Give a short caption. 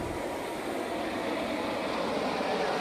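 Steady roar of low-flying military jet fighters in formation passing overhead, with the pitch of the engine noise slowly shifting.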